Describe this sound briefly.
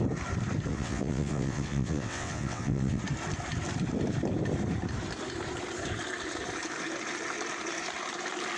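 A hand-turned coffee pulper working a load of coffee cherries makes a low, rough rumble.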